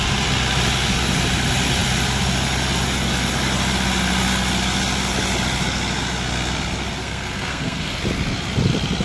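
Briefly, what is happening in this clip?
Farm tractor's diesel engine running steadily while it pulls a tined cultivator through tilled soil, with a steady hiss over the engine note.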